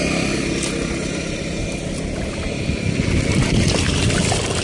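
A motor vehicle's engine humming steadily, fading out after about two seconds. Then irregular splashing and rustling, louder near the end.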